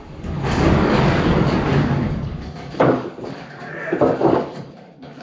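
Rough-cut wooden boards being loaded onto a stack on a wagon cart: a board scrapes along the pile of lumber for about two seconds, then three knocks of wood on wood as boards land.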